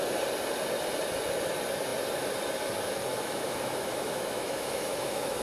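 Steady rushing roar of a small firing kiln, cutting off abruptly near the end.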